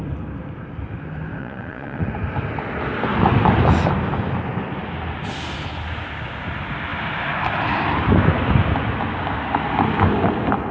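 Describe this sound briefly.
City street traffic driving past: a bus and cars going by.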